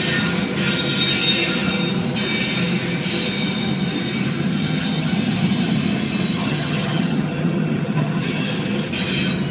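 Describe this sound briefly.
Double-stack container freight train rolling past: a steady low rumble of wheels on rail.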